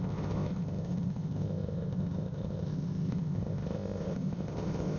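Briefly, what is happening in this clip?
Sport ATV and dirt bike engines running on the move, revving up and down repeatedly over a steady low engine note.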